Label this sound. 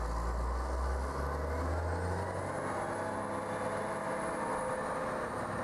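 truck engine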